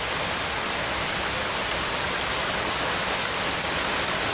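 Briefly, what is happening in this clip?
Steady rain falling, slowly growing louder.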